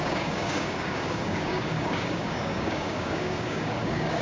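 Timber-bodied passenger carriages of a steam excursion train rolling past alongside the platform, a steady rumble of wheels on rail.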